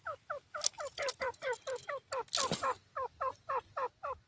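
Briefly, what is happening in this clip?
Grey francolin calling.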